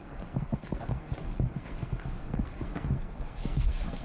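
Footsteps of shoes on a hard floor, a walking pace of about two or three steps a second.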